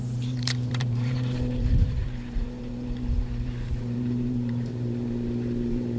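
A steady low mechanical hum with several overtones, like a motor running at a constant speed. A couple of light clicks come about half a second in.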